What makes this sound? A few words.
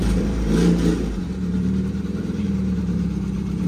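car engine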